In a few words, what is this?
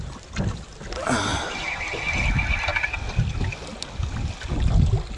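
wind noise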